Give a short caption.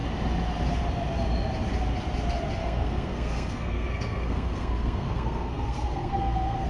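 Toei Shinjuku Line subway train heard from inside the carriage: a steady rumble of wheels on rail, with a motor whine falling in pitch as the train slows.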